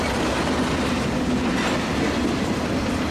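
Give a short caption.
Freight train tank cars rolling past: a steady rumble and rattle of steel wheels on rail.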